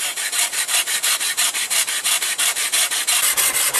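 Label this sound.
hand sanding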